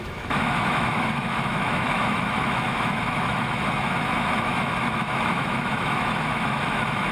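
Steady rushing roar of airflow and engine noise outside a Boeing 777 freighter on approach, with its landing gear extended, heard from a camera mounted under the fuselage. It cuts in suddenly about half a second in.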